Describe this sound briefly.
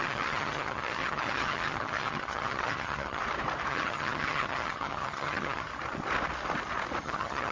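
Steady wind rush on the microphone of a moving motorcycle, mixed with road and vehicle noise.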